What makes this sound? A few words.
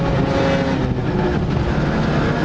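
car engine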